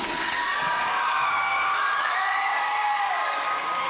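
Audience of teenagers cheering and screaming, many high voices overlapping in long shrieks.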